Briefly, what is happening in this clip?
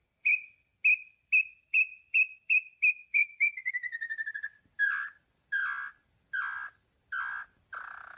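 Small-billed tinamou (inhambu-chororó) singing.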